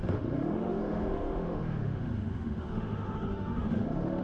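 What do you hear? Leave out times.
Kawasaki Ninja 400 parallel-twin through a Yoshimura R11 full-system exhaust, riding in traffic.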